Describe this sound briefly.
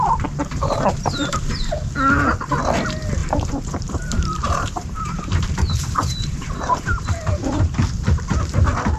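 A flock of hens clucking and calling steadily.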